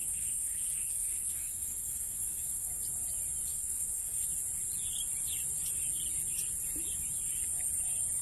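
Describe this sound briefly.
Steady high-pitched chorus of insects with birds chirping now and then.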